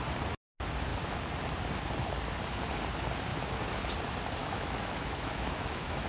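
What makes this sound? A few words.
rain-like noise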